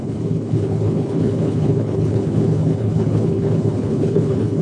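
Steady low hum and rumble of background room noise, with a few steady low tones and no speech.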